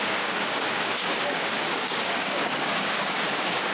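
Steady rushing of a mountain stream, with a couple of light clicks about one and two seconds in.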